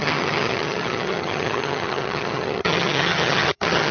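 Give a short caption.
A Waterbus fast ferry running past on the river.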